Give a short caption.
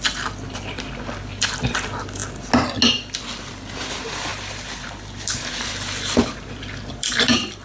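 Eating at a glass bowl of noodle soup: a metal spoon and fork clink now and then against the glass, between chewing and slurping of noodles.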